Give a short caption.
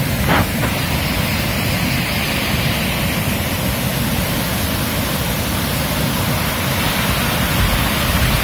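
River water rushing over the low weir at Balmuri Falls in a steady, even rush.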